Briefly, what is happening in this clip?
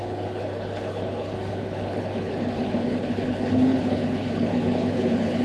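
Schwalbe G-One Speed gravel tyre spinning up on a rolling-resistance test drum: a steady machine hum with tyre roll noise, growing gradually louder as the wheel gathers speed.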